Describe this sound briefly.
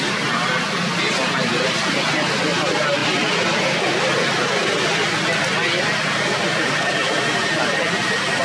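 Outdoor ambience: a steady wash of noise with indistinct distant voices.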